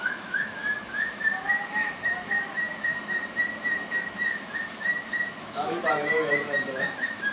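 A high, wavering whistle that repeats about three times a second without a break. Brief low voices come in about one and a half seconds in and again about five and a half seconds in.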